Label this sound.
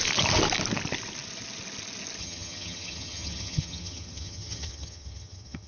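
water sound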